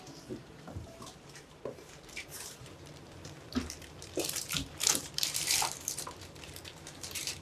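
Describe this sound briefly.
Paper and plastic shopping bags rustling and crinkling as they are handled and put down, in irregular bursts with a few sharp knocks and clicks.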